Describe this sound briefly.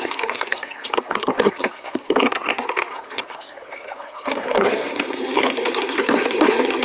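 Clicks and knocks of a Moen garbage disposal unit being handled and pushed up against its metal sink mounting ring.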